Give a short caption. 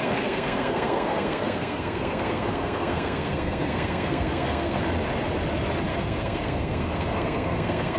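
Freight cars of a manifest train rolling past: a steady rumble with wheels clicking over the rail joints.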